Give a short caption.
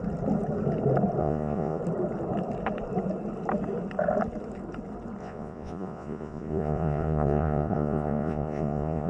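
Underwater sound picked up by the camera: muffled bubbling and gurgling that swells and fades.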